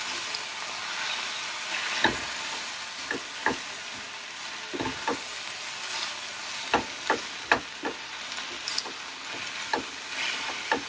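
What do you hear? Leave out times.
Sorrel (gongura) leaves sizzling as they wilt in a little oil in a frying pan, stirred with a wooden spatula that scrapes and knocks against the pan at irregular intervals.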